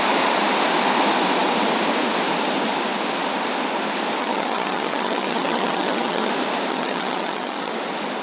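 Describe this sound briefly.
Ocean surf breaking and washing up a shore as a continuous rush with some wind.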